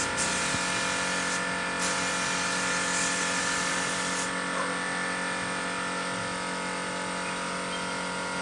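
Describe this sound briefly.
Air compressor running with a steady hum while a compressed-air spray gun hisses in bursts as it sprays PU polish.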